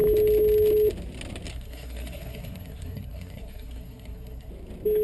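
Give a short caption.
Telephone ringback tone heard over the car's speakerphone.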